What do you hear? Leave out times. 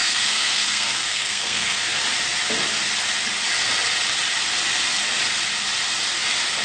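Chopped pumpkin, carrot, onion and sweet pepper sizzling as they fry in hot oil and butter in a pot, stirred with a spoon, with a few knocks and scrapes of the spoon against the pot.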